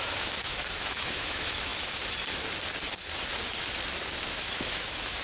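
Light rain pattering on leaves and the forest floor, a steady scatter of small drops, with one sharp click about two and a half seconds in.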